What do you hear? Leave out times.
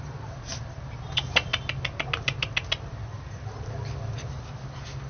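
Puppies playing.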